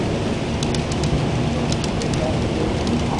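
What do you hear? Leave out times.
HO scale model freight cars rolling past, their wheels clicking lightly and irregularly on the track over a steady hiss.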